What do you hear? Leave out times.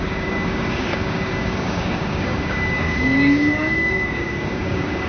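Steady interior noise inside a Trolza-5265.00 "Megapolis" trolleybus: a continuous hum.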